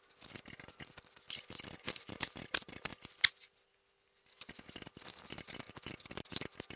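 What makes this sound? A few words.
caster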